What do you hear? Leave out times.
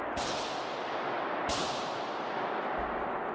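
Gunshots from other shooters at an indoor shooting range: about five sharp reports at irregular intervals, each trailing off in a long echo from the concrete range bay.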